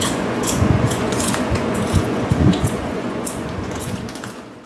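Popcorn being eaten from a crinkly plastic snack bag: irregular sharp crackles of the bag being handled and of the popcorn crunching, fading out near the end.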